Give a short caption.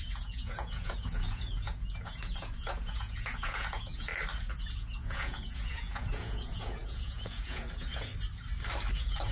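King quail chicks and adults pecking at seed and greens in plastic feed bowls: a scatter of quick taps and clicks, with soft chirps.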